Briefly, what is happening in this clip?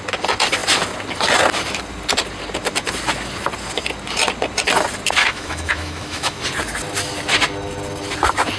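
Thick leather being cut with a blade over a plastic cutting board.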